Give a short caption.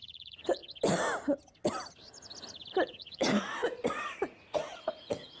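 An older woman's coughing fit.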